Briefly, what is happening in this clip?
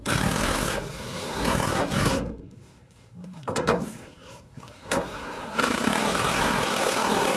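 Cordless drill driving self-tapping screws into the sheet-metal cab wall in several bursts, loud.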